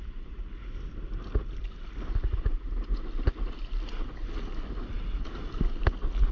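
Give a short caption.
Wind rumbling on the camera microphone, with water splashing and lapping around a stand-up paddleboard as it is paddled over the sea.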